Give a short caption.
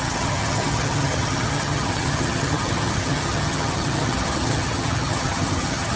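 1978 Ford F-150 engine idling steadily.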